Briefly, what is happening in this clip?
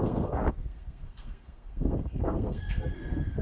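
Uneven gusts of wind noise rumbling on the microphone.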